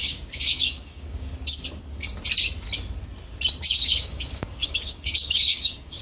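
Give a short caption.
A flock of lovebirds chattering.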